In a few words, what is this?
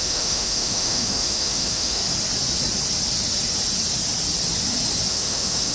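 cicada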